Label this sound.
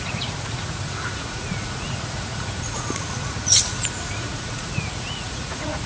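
animal calls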